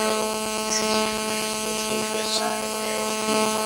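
Steady electrical hum with a stack of evenly spaced overtones, cutting in suddenly at the start.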